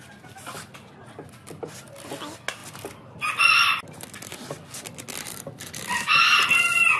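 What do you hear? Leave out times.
Loose strands of rattan cane webbing crackle and snap as hands pull and tear them off.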